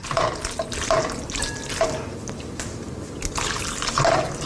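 Starchy pasta water pouring from a saucepan into a skillet of pasta, with scattered clicks of a utensil against the pan as the pasta is stirred.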